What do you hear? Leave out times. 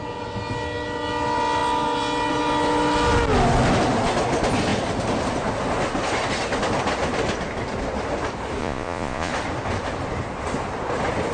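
Bikaner Intercity Express passing close on the next track.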